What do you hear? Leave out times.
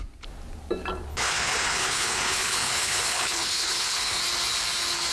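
Cordless angle grinder with an abrasive disc grinding down a steel weld bead.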